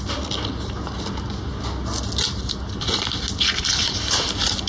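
Australian $1 coins clicking and clinking against each other as they are handled and sorted from a roll. One sharp click comes about two and a half seconds in, then a quick run of clicks through most of the next two seconds.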